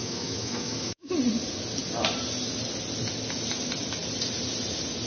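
Pork belly slices and noodles sizzling on an electric griddle, a steady frying hiss, with a few light clicks of metal tongs. The sound cuts out for an instant about a second in.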